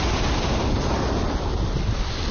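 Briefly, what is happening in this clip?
Rough sea surf breaking and washing over pebbles against a concrete embankment.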